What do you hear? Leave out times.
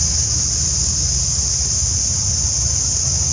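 Steady, high-pitched drone of a cicada chorus in the forest canopy, with a low engine-like rumble underneath.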